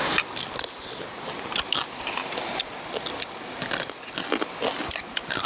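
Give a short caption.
Eating sounds: chewing and crunching field crab close to the microphone, with many sharp clicks of metal spoons on ceramic plates.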